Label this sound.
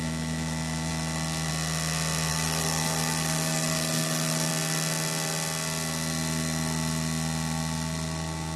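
turboprop aircraft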